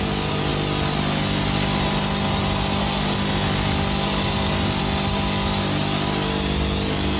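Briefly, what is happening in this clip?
AVA of Norway P80 electric pressure washer running with a steady motor hum, fed from a water butt, its lance jet hissing on a car's bodywork as it rinses off snow foam.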